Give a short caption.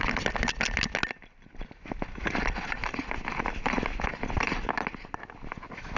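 A Schipperke running with a camera strapped to it: a dense, rapid clatter and rattle from its footfalls and the jostling camera mount.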